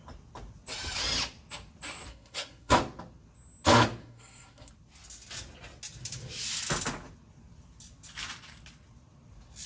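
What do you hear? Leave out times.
Cordless drill-driver run in several short bursts at wooden tongue-and-groove ceiling boards, among scattered knocks and clicks.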